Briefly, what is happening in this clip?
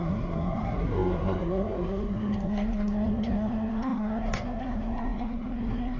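Nissan 350Z's 3.5-litre V6 heard from inside the cabin, pulling hard on track with its pitch climbing.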